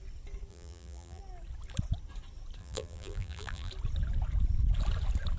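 Pond water sloshing and lapping as a person wades knee-deep and moves through it, with a few light knocks and a low rumble that grows louder in the second half.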